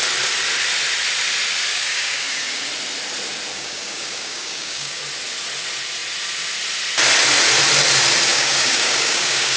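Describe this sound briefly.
Custom ERTL big-rig HO slot trucks running on plastic slot car track: a steady whir of small motors and pickups on the rails, swelling and fading as the trucks come round.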